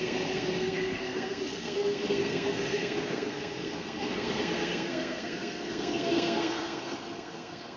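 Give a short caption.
Bombardier M7A electric multiple unit pulling away.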